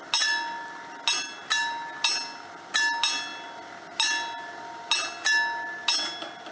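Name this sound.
level crossing bell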